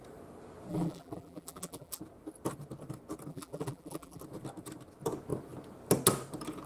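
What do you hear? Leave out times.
Small plastic clicks and knocks from hands handling a CD-ROM drive's plastic frame and gear mechanism.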